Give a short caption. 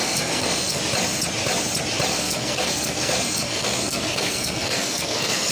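Win 610 stand-up pouch making machine running at about 114 cycles a minute.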